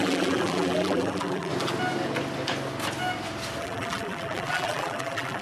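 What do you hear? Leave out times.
A motor vehicle passes.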